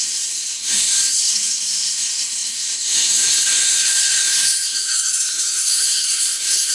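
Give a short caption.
A small high-speed die grinder (rotary tool) whines steadily as it grinds out the inside of a cast inlet manifold, opening up its chamber.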